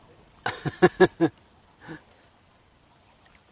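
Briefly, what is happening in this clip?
Insects chirping.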